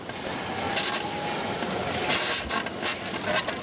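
Steel horizontal bar creaking and rattling under a gymnast's giant swings, coming in repeated surges, over steady arena crowd noise.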